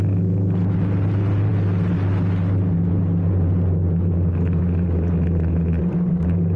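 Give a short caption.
Honda CBR500R's parallel-twin engine running at cruising speed, its note shifting slightly a few times with the throttle. Wind and the hiss of tyres on a wet road run under it.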